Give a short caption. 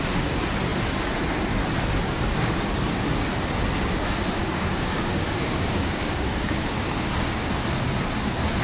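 Peričnik waterfall, a tall single plunge, rushing steadily and evenly as the water falls onto the rocks below.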